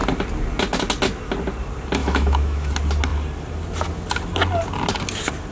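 Scattered light clicks and taps at an uneven pace, with a low rumble from about two seconds in: handling noise as the camera is picked up and moved closer.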